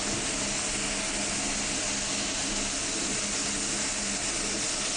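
Bacon and pineapple slices sizzling steadily on a hot gas griddle plate, an even frying hiss.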